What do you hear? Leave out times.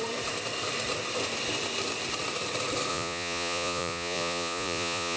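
Countertop blender running steadily, grinding chopped coconut with water into coconut milk.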